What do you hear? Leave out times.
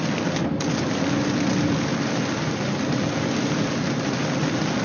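Heavy rain beating steadily on a moving car's windscreen and roof, heard from inside the cabin, with the wet hiss of tyres on a flooded road and a faint low hum of the engine underneath.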